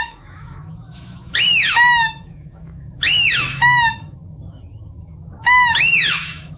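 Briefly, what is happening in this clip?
Mouse-deer (kancil) lure call.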